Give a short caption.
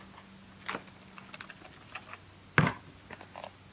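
Plastic food storage container being handled: a few scattered clicks and knocks.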